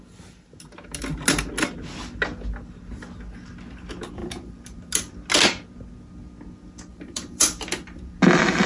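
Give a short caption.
Sharp mechanical clicks and clunks of a V-M 1288 four-speed mono record changer as its tonearm is set and the mechanism cycles, the 45 dropping from the spindle, under a steady low hum.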